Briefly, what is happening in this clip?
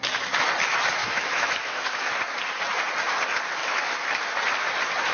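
The last chord of a grand piano dies away.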